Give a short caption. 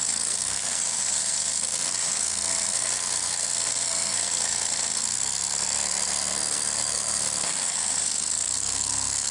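Lego vacuum engine running, its wheel spinning, with a loud steady rushing hiss.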